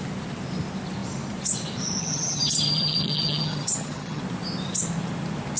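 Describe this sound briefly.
Small birds chirping.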